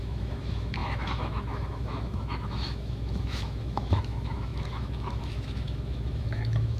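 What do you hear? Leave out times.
Dogs panting during play.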